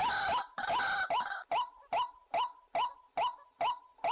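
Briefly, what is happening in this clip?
White-breasted waterhen calling.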